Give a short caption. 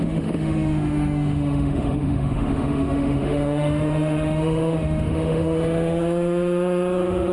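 GT2 race car engine heard on board at racing speed.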